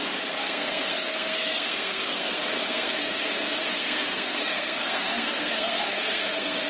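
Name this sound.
background noise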